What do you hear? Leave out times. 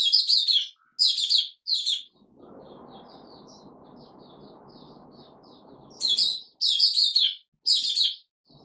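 A caged bulbul singing in bursts of quick, bright, repeated notes, several to a phrase, with short pauses between phrase groups. A faint low background hum fills the gaps.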